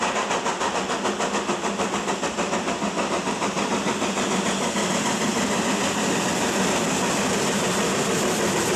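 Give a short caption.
Steam locomotive No. 43106, an LMS Ivatt Class 4MT 2-6-0, working a passenger train past at speed, its exhaust beating in a quick, even rhythm with the rumble of the coaches.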